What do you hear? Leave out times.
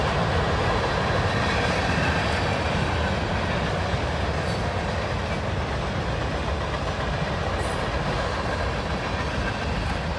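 Freight train cars rolling past at close range: a steady rumble and rattle of steel wheels on the rails, with a few brief sharp clicks.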